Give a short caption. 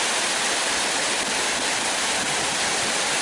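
Steady rush of water spilling over a low dam across a creek.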